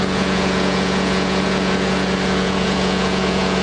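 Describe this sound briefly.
Powered parachute's engine running steadily in cruise flight, a constant unbroken drone.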